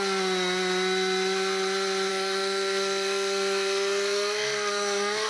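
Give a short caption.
Stihl two-stroke chainsaw running at high revs, cutting into the base of a teak trunk. The engine note holds steady with a few brief drops in pitch that climb straight back.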